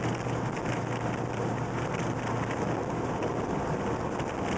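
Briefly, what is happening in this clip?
The 1969 Plymouth Road Runner's 440 V8 running on the move, heard from inside the cabin together with road and wind noise.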